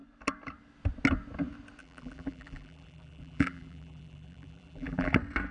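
A string of sharp knocks and clicks, the camera being handled on its mount. A dense cluster comes near the end, over a low steady hum.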